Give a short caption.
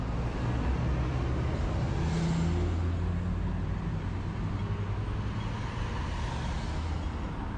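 Road traffic running steadily as a low rumble.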